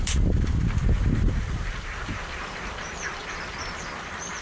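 Wind gusting on the microphone for about the first two seconds, with one sharp click early on, then settling to a faint outdoor hiss with a few short, high bird chirps near the end.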